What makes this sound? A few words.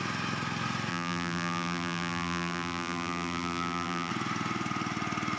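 tiller engine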